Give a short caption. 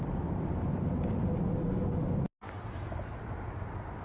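Steady rumble of road traffic from Interstate 40, heavy in the low end.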